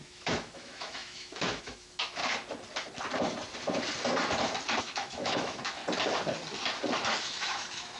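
Handling noises at a dresser top: a couple of sharp knocks in the first two seconds, then a dense run of rustling, crackling and clicking as objects are worked by hand.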